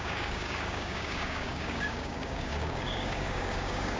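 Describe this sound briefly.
Cars driving slowly through a shallow flooded ford, with engines running and tyres swishing through the water.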